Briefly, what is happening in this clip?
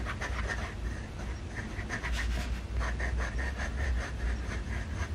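Pilot Custom Heritage 912 fountain pen's FA (Falcon) nib scratching faintly across notebook paper in quick, repeated writing strokes.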